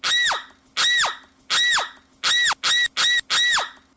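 A young woman's voice shrieking seven times in short, very high-pitched squeals, each ending in a sharp downward swoop, the last four quicker together. They are so loud they hit full scale and distort the webcam microphone.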